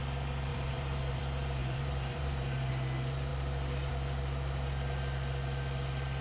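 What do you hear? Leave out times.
Kubota compact tractor's diesel engine running steadily while its front loader works, heard close up.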